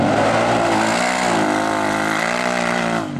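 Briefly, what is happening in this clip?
UTV race engines revving hard, the pitch rising and falling again and again with the throttle.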